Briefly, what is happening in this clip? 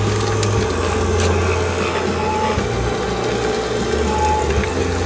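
Small battery-powered DC motor and fan of a homemade PET-bottle desk vacuum whirring steadily, with small bits of debris ticking and rattling as they are sucked up the corrugated hose.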